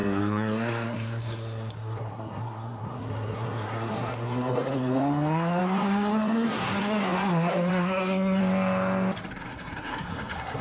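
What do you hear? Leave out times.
Rally cars accelerating hard on a special stage, engines revving up steeply and dropping back at each gear change, again and again.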